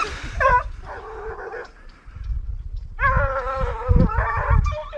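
A pack of Ariégeois scent hounds baying in full cry as they run a trail. The cry fades about two seconds in and swells again a second later, over a low rumble on the microphone.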